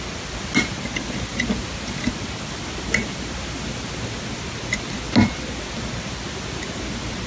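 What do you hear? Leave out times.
Small sharp clicks of a lock pick and tension wrench working the serrated security pins of an American Lock 700 series padlock.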